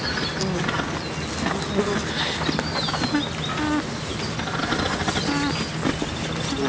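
Farmyard ambience: small birds chirping over and over, with brief low calls from animals.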